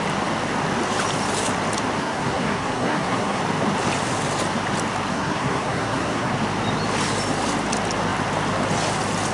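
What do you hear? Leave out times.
Steady rush of river water, with several short splashes and sloshes as hands work through a shallow, muddy pool to catch fish by hand.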